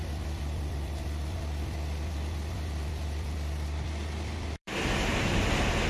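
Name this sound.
forklift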